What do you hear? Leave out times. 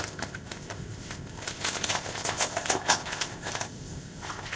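Hands rummaging through a pouch of paper cards, with rustling, crinkling and scattered light clicks and taps.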